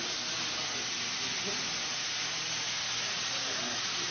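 Steady, loud hiss of escaping steam in a locomotive shop.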